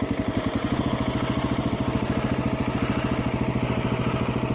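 2021 Husqvarna 701 supermoto's single-cylinder four-stroke engine, fitted with a Wings exhaust, running steadily at low revs as the bike rolls slowly on a dirt trail, with an even beat of about a dozen firing pulses a second.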